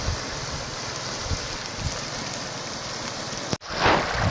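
Steady rush of a shallow river running over a stony bed. After a sudden break about four seconds in, irregular splashing of feet wading through the shallow water.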